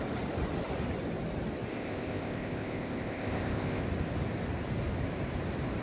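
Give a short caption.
Rough sea surf breaking and washing up the beach, with wind buffeting the microphone.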